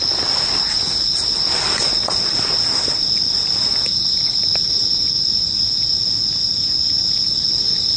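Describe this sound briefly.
A steady, high insect chirring with no breaks.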